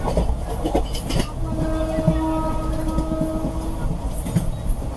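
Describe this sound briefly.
Express train running at speed, heard from an open coach door: a steady rumble with wheels clacking over rail joints.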